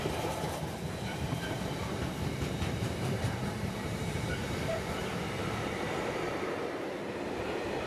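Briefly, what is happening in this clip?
Container wagons of a long intermodal freight train rolling past close by: a steady rumble of steel wheels on the rails, with scattered sharp clicks as the wheels cross rail joints.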